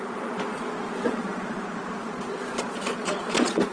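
Small clicks, knocks and rustles of makeup items being moved about while someone searches for a lost liquid eyeliner, mostly in the second half. A steady low hiss from the webcam microphone sits under them.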